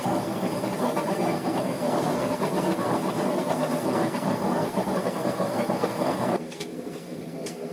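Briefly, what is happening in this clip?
A small firebrick forge running with a loud steady roar as it is lit.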